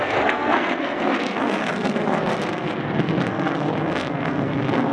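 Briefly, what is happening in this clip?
Eurofighter Typhoon fighter jet climbing steeply on afterburner: a loud, continuous jet noise whose pitch slowly falls.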